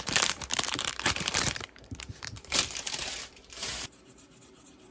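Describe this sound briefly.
A plastic zip-top freezer bag crinkling and rustling in quick bursts as it is handled and filled.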